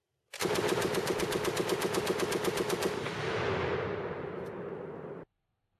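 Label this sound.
machine gun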